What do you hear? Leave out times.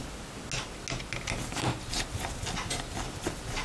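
Screwdriver turning the mounting screw of a power transistor on a small aluminium heatsink: scattered light metallic clicks and scraping.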